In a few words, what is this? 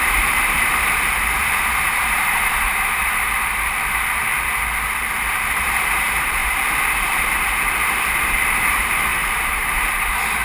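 wind noise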